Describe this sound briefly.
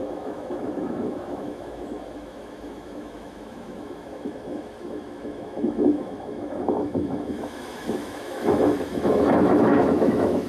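Gusts of wind buffeting the microphone: an uneven rumble that surges and falls.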